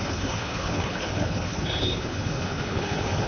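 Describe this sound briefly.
Water jet from a 3 HP, 160-bar electric pressure washer hissing as it sprays onto a scooter.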